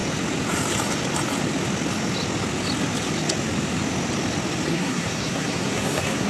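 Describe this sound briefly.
Steady, even background noise with a few faint short clicks scattered through it.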